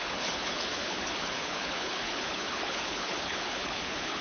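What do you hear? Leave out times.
Steady rushing noise.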